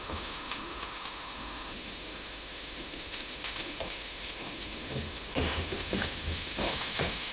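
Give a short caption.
Sliced onions sizzling gently in hot oil in a wok, with scattered knocks.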